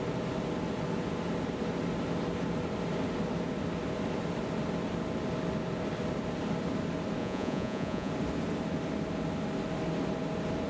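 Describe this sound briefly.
Cabin of a JNR 115 series motor car (MoHa 114) running at speed: the steady hum of its MT54 traction motors and gearing under the floor over the rumble of wheels on rail.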